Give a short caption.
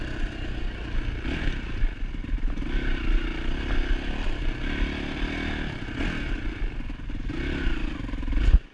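Four-stroke single-cylinder engine of a 2007 Yamaha YZ450F dirt bike ridden on a trail.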